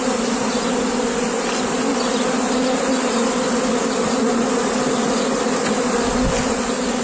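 Swarm-level buzzing of a honeybee colony with its hive opened for frame work: many Carniolan honeybees in flight making a dense, steady hum.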